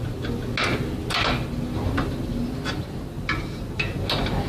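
Irregular light metallic clicks and taps, about eight in all, from a small spanner working the bolt on a bicycle's rim-brake arm as the bolt is loosened.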